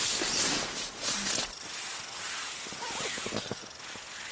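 Fabric rustling and camping gear being handled inside a tent, loudest for the first second and a half, then quieter handling with a few small knocks and clicks as a stove fuel canister is taken out.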